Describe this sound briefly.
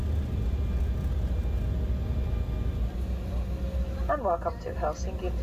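Steady low rumble of engine and airflow noise heard inside the cabin of an Embraer E190 airliner during landing and the rollout down the runway.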